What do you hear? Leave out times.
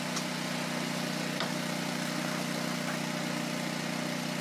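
Big diesel truck engine idling roughly just after a cold start, with a fast even pulse.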